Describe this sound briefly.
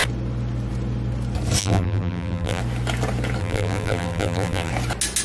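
A spoon stirring and scraping a thick cocoa and sugar mixture against a glass mixing bowl.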